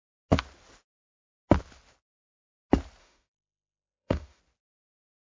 Sound effects > Human sounds and actions
Footsteps - Stone, Rock, Concrete, Cement
Sounds of footsteps on a stone material. Recorded in a foley pit with the sennheiser MKH416. Used a slab of concrete.
concrete, feet, foot, footsteps, shoe, step, stone, walk, walking